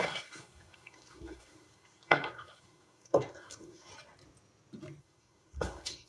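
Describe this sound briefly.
Wooden spatula stirring a thick mince, potato and tomato mixture in a metal pan.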